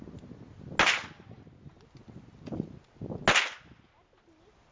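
Two shots from a GSG-5 .22 LR rifle, sharp cracks about two and a half seconds apart, each with a short ringing tail.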